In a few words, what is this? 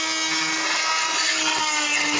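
oscillating tool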